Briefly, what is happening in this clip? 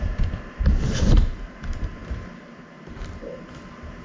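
Handling noise: scattered light clicks and knocks.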